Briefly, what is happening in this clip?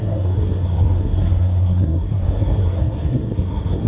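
White Pass railway passenger coaches rolling along the track, heard from the open platform between cars: a steady rumble of wheels on rail, with a thin, steady high-pitched squeal held over it.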